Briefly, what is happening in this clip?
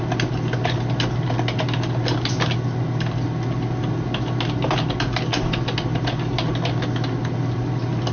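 Typing on a computer keyboard: quick, irregular key clicks.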